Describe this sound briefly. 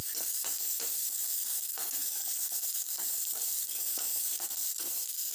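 Sliced onions sizzling in oil in a kadai as they are sautéed and stirred with a steel spatula. The spatula scrapes and knocks against the pan at irregular intervals.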